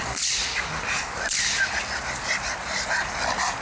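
Two sharp whip cracks about a second apart near the start, a protection-training helper agitating a Rottweiler. Fainter short knocks and patters follow as the dog runs on its leash.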